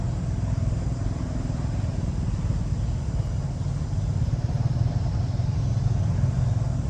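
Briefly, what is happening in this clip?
Outdoor ambience.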